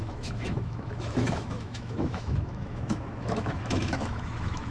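Water slapping and splashing irregularly against a small fishing boat's hull, over a steady low rumble.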